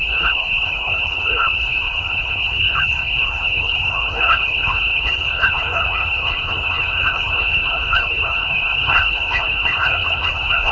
Tiny Marsh, Tiny, Ontario - Tiny Marsh in the Evening
Tiny Marsh, Tiny, Ontario - May 14, 2019
Best heard through headphones.
Marsh sounds in the evening (9:30pm) Rural marsh with Canada Geese, Peepers. Jet flies overhead. Mics placed 0.5 Km into the marsh on a dike in open area. Natural reverb from trees surrounding open water. Road noise 2Km away. Recorded with ZoomF4 with UsiPro Omni mics. No post processing used of any kind. I am a beginner and looking for CC.
ON, Canada